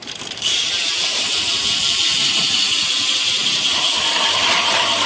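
Stock cassette rear hub of a 2012 Eastern Mothra BMX freewheeling as the back wheel is spun by hand: its pawls click over the ratchet in a fast, even buzz, pretty loud for a stock hub. The owner thinks the driver has three pawls. The buzz starts under a second in and eases slightly near the end.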